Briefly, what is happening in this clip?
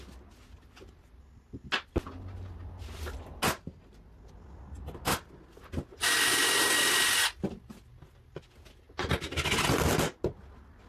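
Pneumatic brad nailer firing nails into wood: about eight sharp shots at uneven intervals.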